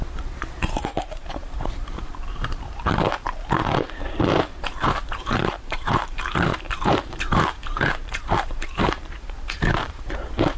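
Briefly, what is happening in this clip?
Biting and chewing a frozen block coated in green powder.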